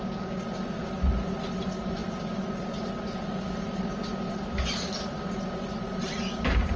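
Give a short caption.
A steady machine hum with a few short clinks and taps of hands and garnish against a steel serving platter.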